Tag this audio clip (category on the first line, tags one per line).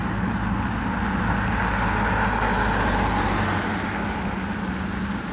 Soundscapes > Urban
Drive-by
field-recording